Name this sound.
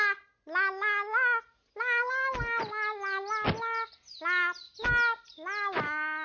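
child singing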